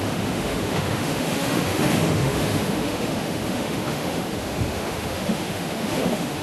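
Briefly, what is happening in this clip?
Small sea waves washing in around shoreline boulders: a steady rushing of surf that swells and eases.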